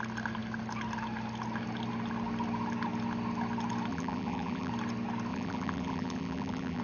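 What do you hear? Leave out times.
OXX Coffeeboxx single-cup coffee maker brewing: a thin stream of hot liquid pours steadily into a ceramic mug over the machine's steady pump hum.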